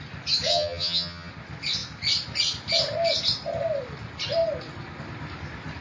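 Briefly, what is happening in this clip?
Caged spotted dove (tekukur/derkuku) cooing.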